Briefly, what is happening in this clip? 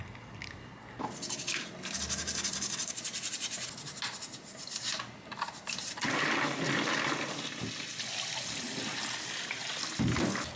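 Water running and splashing in a stainless steel sink as vegetables are rinsed in a bowl.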